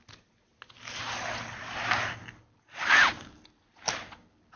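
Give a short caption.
Wet fishing keepnet being hauled out of the water onto the bank: rustling, scraping handling noise with water running off the mesh. It comes as several short bursts.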